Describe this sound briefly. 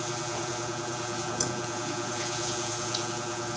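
A steady mechanical hum on several fixed pitches, unchanging throughout, with a few short sharp clicks scattered through it.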